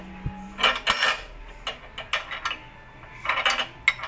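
Steel tools clinking and clanking in a few short clusters as a scissor jack's crank rod is worked and a lug wrench is handled.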